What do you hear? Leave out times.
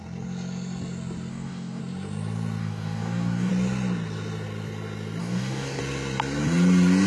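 Rock crawler's engine revving up and down in short pulls as it works up a rock obstacle trying to gain traction.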